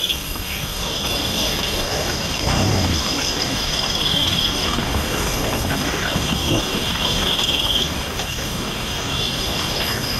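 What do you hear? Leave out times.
Night insects chirping in regular repeated trills, with a few short low grunts from wild boar feeding.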